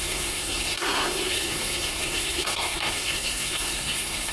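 Spatula stirring a thin rice-flour satay sauce in a hot metal wok, over a steady hiss from the pan. The spatula knocks and scrapes against the wok a few times, once about half a second in and twice more around two and a half seconds in.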